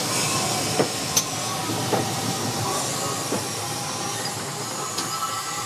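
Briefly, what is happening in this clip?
GWR Manor class 4-6-0 steam locomotive standing and simmering, with occasional clicks and knocks.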